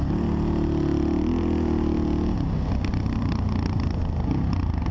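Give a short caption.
Off-road vehicle engine running hard while riding over sand, its pitch rising and falling with the throttle and briefly revving up sharply a couple of times.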